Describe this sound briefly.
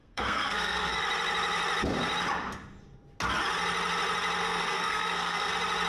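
Starter motor cranking a turbocharged drag-race engine in two long, steady whining bursts, with a few sharp pops, and the engine not catching. The crew take it for ignition or cam timing being off, and it has been backfiring.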